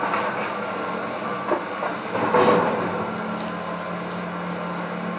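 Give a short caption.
Excavator's diesel engine running steadily while it tears into the wood-framed house, with a few sudden cracks and crashes of breaking timber.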